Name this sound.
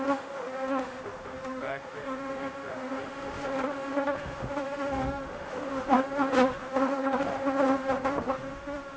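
honeybees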